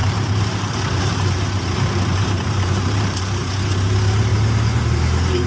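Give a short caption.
Passenger jeepney's diesel engine running, heard from inside the cabin as it moves slowly through town traffic. It is a low rumble that swells and eases several times with the throttle.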